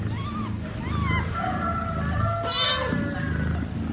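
Newborn kittens mewing: a string of short, thin cries that rise and fall in pitch, with one louder cry near the middle.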